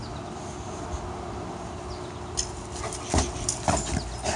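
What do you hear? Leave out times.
Dog nosing and mouthing a rubber ball across the grass: a string of irregular sharp knocks and clicks.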